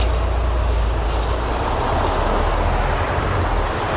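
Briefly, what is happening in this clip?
Steady wind rushing over the microphone of a moving car, with low road and tyre rumble underneath.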